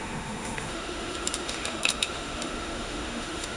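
Light metallic clicks and taps of a Phillips screwdriver turning the screws of a 20-amp, 240-volt plug as it is assembled, with a handful of small clicks about one and a half to two and a quarter seconds in.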